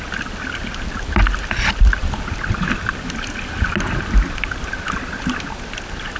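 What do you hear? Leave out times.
Muffled underwater wash heard through a submerged camera while snorkeling over a reef.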